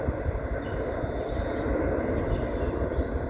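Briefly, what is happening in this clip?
Airbus A380 on final approach, heard from the ground: the steady, broad rumble of its four jet engines, with a rougher, uneven low end.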